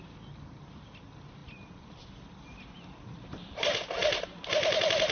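Airsoft gun firing on full auto in three rapid bursts of clicking shots, starting about two-thirds of the way in; the last burst is short.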